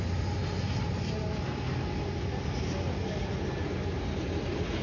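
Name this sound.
freight train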